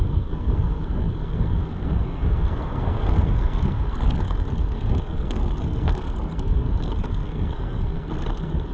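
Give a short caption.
Steady wind rushing and buffeting over the microphone of a bicycle-mounted camera while riding along a road, a loud low rumble that wavers irregularly.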